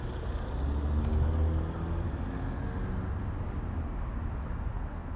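A motor vehicle drives past close by: its engine hum grows and peaks about a half to one and a half seconds in, then fades, over a steady low rumble of road and wind noise.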